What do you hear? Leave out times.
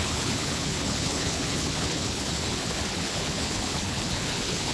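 A waterfall heard from right behind its falling curtain of water: a steady, dense rush of water crashing down, unbroken throughout.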